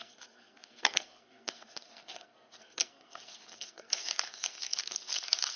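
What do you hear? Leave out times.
A trading-card pack wrapper being torn open and crumpled.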